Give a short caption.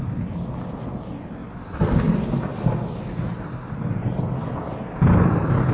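Heavy thunder rumbling over steady rain.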